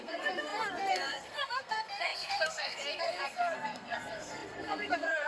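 Speech only: young women chatting.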